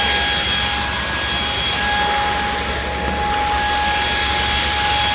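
Ecolumix 19 kPa cordless vacuum cleaner running steadily while vacuuming: a constant high motor whine over the rush of air being drawn through it.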